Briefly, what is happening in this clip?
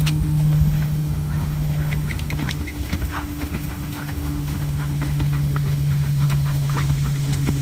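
A horse moving about.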